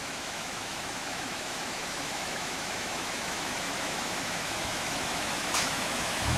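Small forest stream rushing over rocks: a steady, even rushing noise, with a single sharp click about five and a half seconds in.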